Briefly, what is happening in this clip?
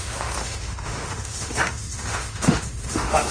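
Scattered rustling, scraping and light clicks of hand gardening: a hand weeding tool working gravelly soil, pruned branches being handled, and steps on a gravel path.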